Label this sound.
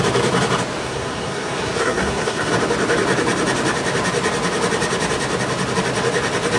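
coloured pencil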